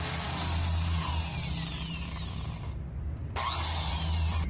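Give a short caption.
Corded electric drill spinning a steel wire cup brush against a Yamaha Sniper 135 cylinder head, scrubbing the metal clean with a loud, harsh scratching hiss. The drill stops briefly a few times and starts again.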